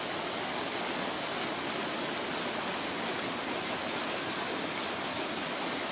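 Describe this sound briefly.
Waterfall and the stepped cascades below it.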